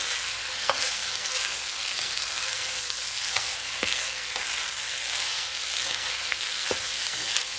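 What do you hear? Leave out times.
Tempeh and tofu sizzling in sauce in a non-stick pan as they are stir-fried, with scattered clicks and knocks from the stirring utensil against the pan.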